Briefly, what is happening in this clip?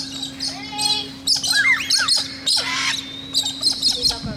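Several birds calling at once: a quick run of chirps and whistled, gliding notes.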